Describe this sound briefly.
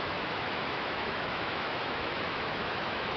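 Steady rushing wind noise from the airflow over a microphone on a 1946 Aeronca 7AC Champ in flight, with no distinct engine note standing out.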